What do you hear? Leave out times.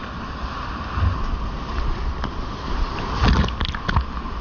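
Whitewater rapids rushing loudly around a kayak as it runs them.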